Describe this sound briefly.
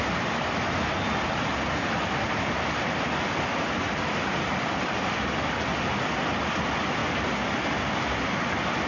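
Steady rush of water spilling over a low concrete weir, an even, unbroken noise.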